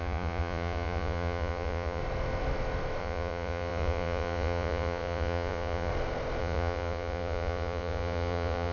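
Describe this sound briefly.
Yamaha MT-07's 689 cc parallel-twin engine running steadily while the motorcycle cruises, heard over heavy wind rumble on the microphone.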